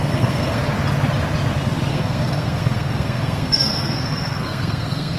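Steady low rumble of vehicle engines from nearby traffic, with a brief high-pitched tone about three and a half seconds in.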